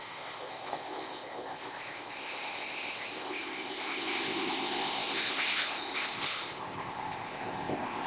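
Class 323 electric multiple unit running into the platform and passing close by: a loud rushing hiss of wheels on rail with thin high squealing tones, dropping in level about six and a half seconds in.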